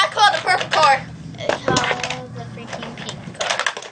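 Girls' voices, unworded and laughing, then a quick run of clicks and clatter from hard plastic toys being handled near the end.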